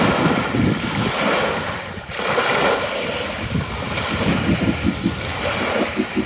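Wind buffeting the microphone over small waves lapping on a sandy lake shore, easing briefly about one and a half seconds in.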